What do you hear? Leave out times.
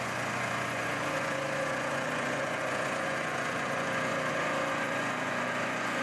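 Vibratory pile-driving hammer driving a steel sheet pile into silty sand, a loud, steady, unbroken mechanical hum and rattle with no separate blows.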